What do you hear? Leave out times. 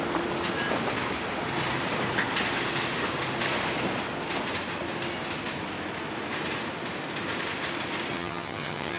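Steady loud vehicle noise with a humming drone and scattered clicks.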